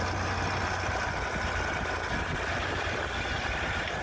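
Land Rover Discovery's engine running steadily at low revs as the vehicle drives slowly along a rough, stony green lane.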